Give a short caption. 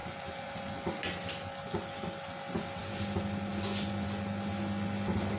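A metal spoon stirs cooked mash dal in a metal pot, with a few faint scrapes and clicks against the pot over a steady low hum.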